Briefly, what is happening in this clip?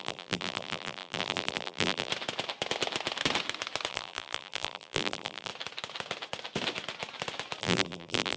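Batteria alla bolognese: firecracker chains strung on lines between poles going off in a dense, continuous crackle of bangs.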